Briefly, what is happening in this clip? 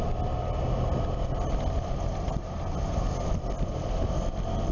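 Motorcycle engine running at road speed under steady wind noise, its pitch drifting slightly up and down with the throttle.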